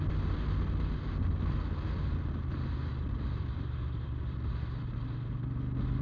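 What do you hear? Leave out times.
Yamaha TDM parallel-twin motorcycle engine running at a steady road speed, heard from the rider's helmet with wind and road noise.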